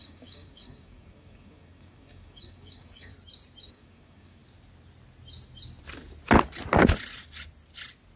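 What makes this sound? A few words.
bulbul chick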